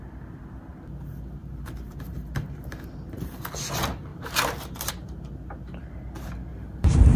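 Sheets of printed, spiral-bound paper notes being lifted and flipped, several crisp rustles and page turns. Near the end the sound switches suddenly to a much louder low rumble.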